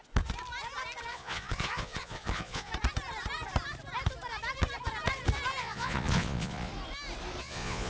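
Children shouting and calling at play in the distance during a football game, with scattered sharp thuds of a football being kicked; the loudest thuds come just after the start and about six seconds in.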